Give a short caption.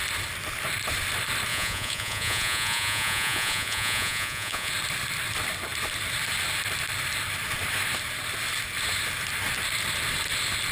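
Water rushing and hissing past a windsurf board as it sails over choppy water, with wind buffeting the boom-mounted camera.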